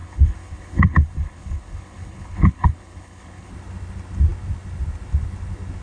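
Two quick double-clicks of a computer mouse, about a second and two and a half seconds in, over a low rumble and soft thumps on the microphone.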